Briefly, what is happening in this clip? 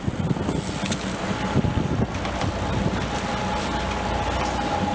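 Sportfishing boat's engines running steadily under way, with wind and wake water rushing.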